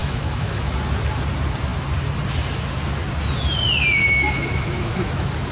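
A single high, whistle-like animal call about three and a half seconds in, falling steadily in pitch over about a second and a half, over a steady low background hum.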